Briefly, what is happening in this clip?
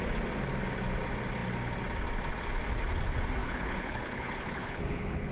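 A procession of tow trucks driving past one after another, their engines running.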